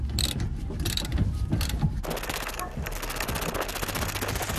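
Ratchet with an 8 mm Allen bit loosening a rear brake caliper bracket bolt: a few separate clicks, then, from about two seconds in, rapid continuous clicking of the ratchet's pawl as it is worked back and forth.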